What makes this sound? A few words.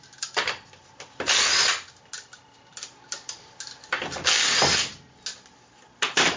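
impact wrench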